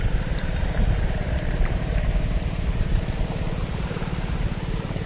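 A small engine running steadily, with a fast, even low pulse.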